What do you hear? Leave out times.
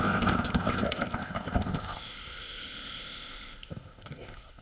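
Scuba diver breathing underwater through a regulator: rumbling, gurgling streams of exhaled bubbles and two hissing inhales, with a few faint clicks.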